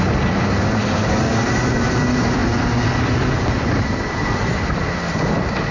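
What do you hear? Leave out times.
Racing kart engines running hard as a pack accelerates through the opening corners, heard from on board a kart: a dense mechanical racket with engine pitches rising and falling.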